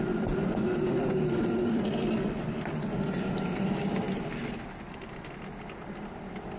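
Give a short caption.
Electric motor and geared drivetrain of an Axial SCX10 III rock crawler whining, the pitch wavering as it crawls over rock, with a few sharp knocks along the way.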